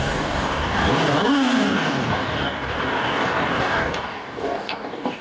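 Sport motorcycle engine running and revved once about a second in, its pitch rising and falling, then shut off about four and a half seconds in. A few short clicks follow.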